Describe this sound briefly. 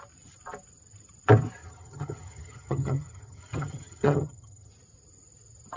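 Irregular wooden knocks and clatter in short clusters.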